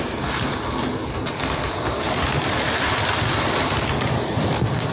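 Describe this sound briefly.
HO scale model train running past: a Union Pacific model locomotive and intermodal cars on the track.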